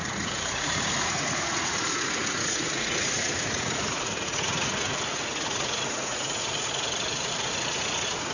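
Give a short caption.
Diesel engine of a U-650 tractor running continuously.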